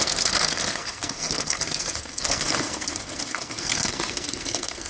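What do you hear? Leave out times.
A trapped dove flapping its wings against the wire mesh of a cage trap as it is caught by hand, with the wire rattling and rustling in irregular bursts.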